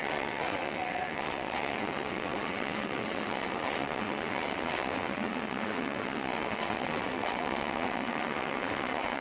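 Metro train running past along a station platform in an underground station: steady rumble of the cars with repeated wheel clacks over the rail joints.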